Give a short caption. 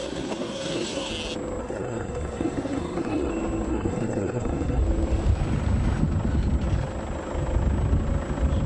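Vehicle cabin noise from a moving Toyota on a dirt track: a steady engine hum over road and tyre noise.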